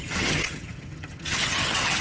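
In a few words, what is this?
plastic bag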